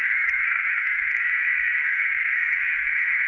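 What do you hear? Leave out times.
Steady, unbroken high-pitched insect chorus that holds one even pitch and level throughout.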